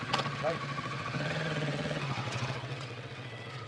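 Kawasaki Ninja sport motorcycle engine running, picking up revs about one and a half seconds in as the bike pulls away, then dropping back and fading as it rides off.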